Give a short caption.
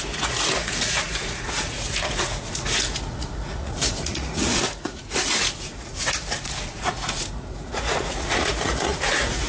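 A parcel being opened by hand: irregular crinkling and rustling of packaging with sharp clicks and short tearing sounds, over a steady low hum.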